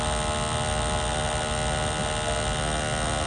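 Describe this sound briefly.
Cartridge tattoo machine with a three-round liner needle running with a steady electric buzz while lining a stencil.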